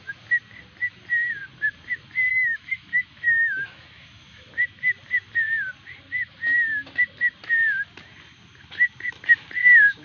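A person whistling a long string of short, high notes, many sliding downward, in quick groups with short pauses between them.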